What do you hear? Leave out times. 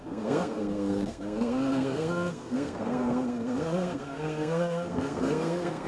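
125cc two-stroke dirt bike engine ridden hard: its pitch climbs steeply and drops again and again as the throttle is worked and the gears change.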